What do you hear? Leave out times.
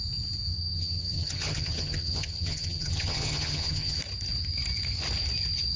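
A steady, high-pitched insect drone holding one pitch throughout, over soft rustling and crackling of dry leaf litter as hands move through the forest floor.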